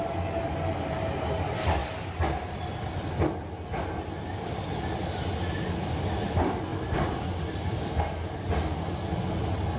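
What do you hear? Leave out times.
Hankyu 8300-series electric commuter train pulling into an underground station platform: a continuous rolling rumble with scattered clicks of the wheels over rail joints.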